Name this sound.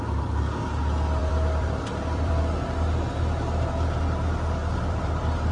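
combine harvester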